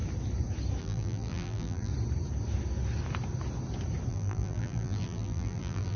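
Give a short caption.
Insects droning steadily at two high pitches over a low rumble.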